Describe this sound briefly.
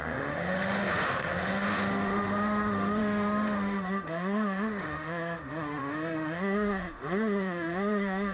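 Yamaha YZ125 two-stroke dirt bike engine with an HGS expansion-chamber exhaust, heard from on board, revving up and down repeatedly as the throttle is worked along a sandy trail.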